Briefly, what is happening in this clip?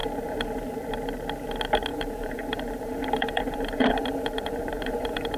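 Bicycle-mounted video recorder riding along a street: a steady low ride noise with a few sharp knocks and rattles from the camera jolting on its mount over bumps.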